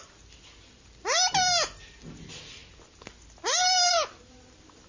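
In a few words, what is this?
parrot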